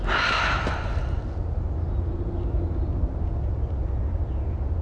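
A person's long breath out, a sigh, close to the microphone about half a second in, then quiet with only a low steady rumble.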